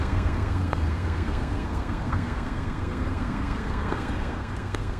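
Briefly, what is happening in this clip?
Traffic on a rain-soaked road in steady rain: auto-rickshaw and car engines running and tyres hissing on the wet asphalt under an even rain hiss.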